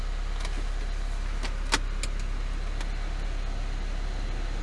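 Saab 9-3 1.8t turbocharged four-cylinder petrol engine idling steadily just after being started on fresh oil following an engine flush, heard from inside the cabin. A few light clicks sound over the idle.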